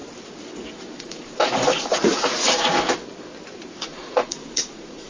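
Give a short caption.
Small plywood parts and a dowel being handled and fitted together by hand, giving scattered light clicks and taps.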